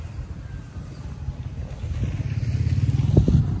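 Motor scooter engine coming closer and passing near by, the low rumble growing louder over the last two seconds.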